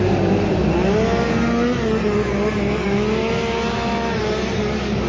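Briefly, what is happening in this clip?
Chainsaw engines running and revving, their pitch rising and falling over a steady low drone.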